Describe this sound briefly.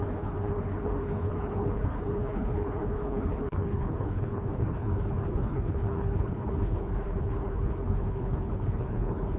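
Van driving at highway speed, heard from inside the cabin: loud, steady road and engine rumble with a steady hum.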